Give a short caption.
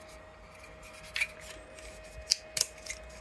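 3D-printed plastic cover pieces being pressed and snapped onto mounting brackets.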